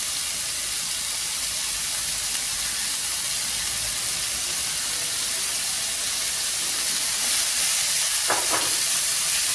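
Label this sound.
frying vegetables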